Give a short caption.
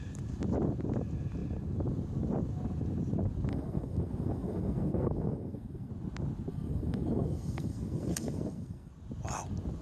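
Wind buffeting the phone's microphone in uneven gusts.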